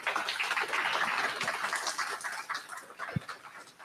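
Audience applause in a meeting room at the end of a talk, a dense spatter of hand claps that thins out and dies away about three seconds in.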